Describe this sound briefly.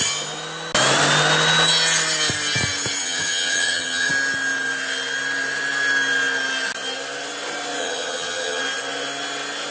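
Table saw running and ripping lengthwise through thick hardwood beams: a steady motor hum under the noise of the blade cutting.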